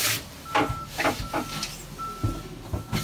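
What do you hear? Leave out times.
Wooden knocks and clunks of the yacht's cabin floorboards being handled to get into the bilge.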